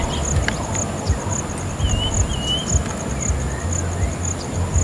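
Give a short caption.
Insect calling with a steady, high, pulsing drone.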